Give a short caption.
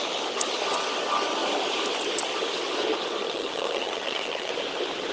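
Steady outdoor background noise, an even hiss without any clear single source, with a few faint ticks.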